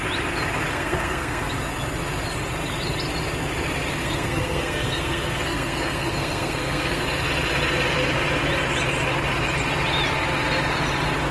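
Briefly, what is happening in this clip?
Class 52 'Western' diesel-hydraulic locomotive D1062 approaching at low speed, its low engine drone growing steadily louder as it nears. Birds chirp briefly over it.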